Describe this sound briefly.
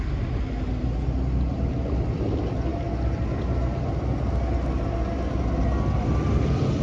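Diesel tractors and a lorry driving slowly past, engines running.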